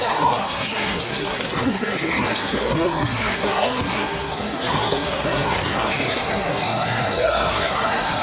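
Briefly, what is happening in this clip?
Live game sound of a basketball game in a gym: the ball bouncing on the hardwood court amid players and spectators talking and calling out, all echoing in the large hall.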